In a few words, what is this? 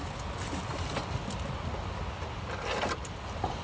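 ambient rustling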